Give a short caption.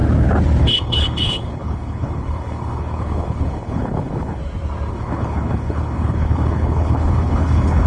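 Motor vehicle engine running steadily with road noise as it travels along a bridge roadway.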